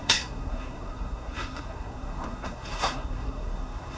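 Breaker bar and socket turning a 3.7L V6 cylinder head bolt through its final angle-tightening step. There is one sharp click with a brief ring about a quarter second in, then a few fainter clicks and ticks.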